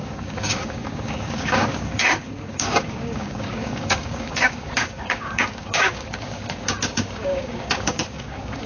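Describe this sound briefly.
A metal spatula stirring chunks of pork and potato in a wet sauce in an aluminium pan, scraping and knocking against the pan many times over most of the stretch.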